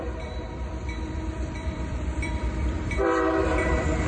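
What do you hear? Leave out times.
CSX freight locomotive's multi-note air horn sounding the grade-crossing signal as the train approaches the crossing.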